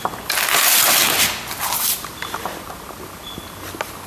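Old photographs and papers rustling and crinkling as they are handled and shuffled on a debris-strewn floor, loudest between about half a second and two seconds in, then a few faint ticks.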